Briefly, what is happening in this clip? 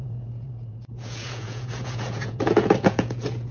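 Cardboard and plastic packaging being handled and torn open: an advent calendar's cardboard door is pushed open and a small crinkly plastic toy packet is unwrapped.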